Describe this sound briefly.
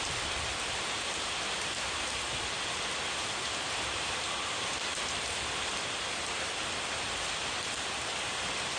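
Steady rain falling on a puddled dirt yard and leafy trees. It makes an even hiss, with a few sharp drip clicks close by.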